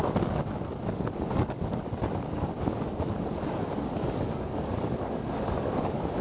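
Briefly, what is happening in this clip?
Storm wind blowing hard across the microphone of a camera on an electric motorcycle riding at speed, a loud, steady rushing noise. No motor note stands out above it.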